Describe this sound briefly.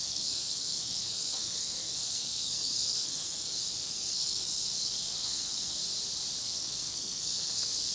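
Steady, high-pitched chorus of cicadas: a dense hiss with a faint pulsing texture that does not let up.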